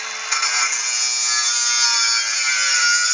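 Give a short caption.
Angle grinder cutting steel in three long spells, its whine dipping and rising as the disc bites.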